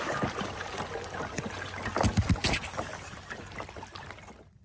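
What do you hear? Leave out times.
Water splashing and sloshing among broken ice in a hole cut through pond ice, as a scuba diver goes under.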